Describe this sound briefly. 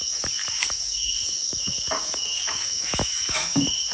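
Crickets chirping.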